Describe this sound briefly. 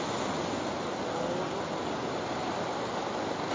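Heavy surf breaking on a beach.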